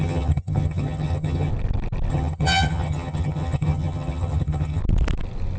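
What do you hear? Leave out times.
Wind buffeting the microphone and road noise of a bicycle ride in traffic.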